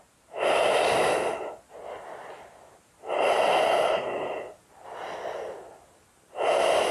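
A man breathing slowly and deeply while holding a yoga stretch. Three longer, louder breaths come about three seconds apart, with softer breaths between them.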